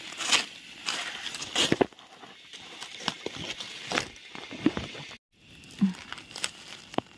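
Scattered crackling and snapping of dry leaf litter and twigs, irregular and uneven.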